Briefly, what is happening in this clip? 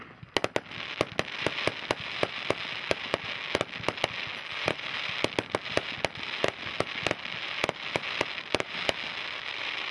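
A 36-shot, 500 g consumer fireworks cake (GM434 Quick Crackle) firing. A few faint pops come first.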